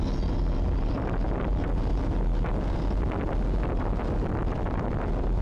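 Wind buffeting the microphone over steady road and engine noise inside a moving car.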